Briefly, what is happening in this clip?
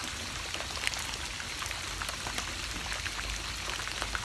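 Steady rain falling, with many individual drops striking close by as short, sharp taps over an even hiss.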